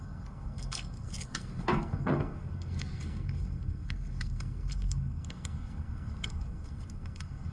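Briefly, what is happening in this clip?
Scattered small clicks and taps of plastic carburetor parts and throttle linkage being handled and fitted.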